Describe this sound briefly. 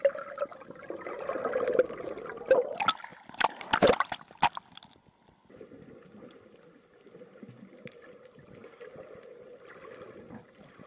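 Muffled water sloshing and bubbling, recorded by a camera underwater.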